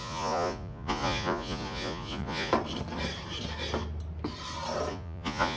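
Perforated metal spatula scraping and stirring thick jaggery syrup around a kadhai, in repeated rasping strokes with a few brief pauses. The syrup is nearly ready.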